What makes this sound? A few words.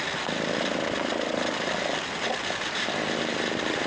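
cat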